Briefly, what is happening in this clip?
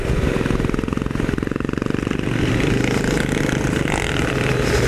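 Off-road motorcycle engine running under way, its note rising and falling with the throttle.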